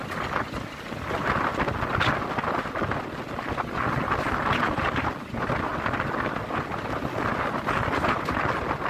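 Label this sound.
wind noise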